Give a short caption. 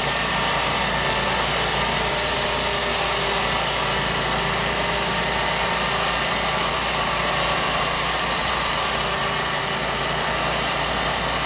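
Lucas Mill swing-blade sawmill's engine running under load as its circular blade is pushed along a redwood log, cutting lumber. The sound is steady.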